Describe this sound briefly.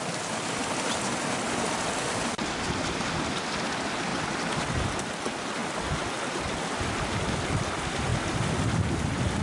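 Rushing water of the Prek Chu, a glacier-fed mountain river, heard as a steady hiss.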